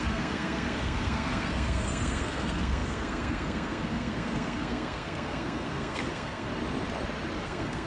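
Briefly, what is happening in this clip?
Steady rushing noise of travel along a rain-wet street: tyres hissing on wet pavement and wind, over a low rumble of traffic.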